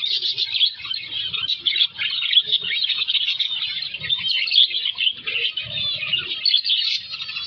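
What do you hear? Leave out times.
A flock of budgerigars chattering and chirping, many birds warbling at once in a dense, unbroken high chatter.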